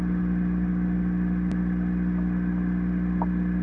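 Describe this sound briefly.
Aquarium pump motor humming steadily with an electric drone.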